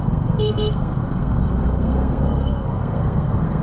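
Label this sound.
motorcycle traffic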